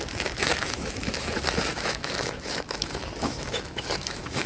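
Close rustling and crinkling with many scattered small clicks, at an uneven pace.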